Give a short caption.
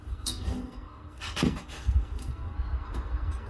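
Clicks and knocks of a perforated aluminium plate and a metal caliper being handled.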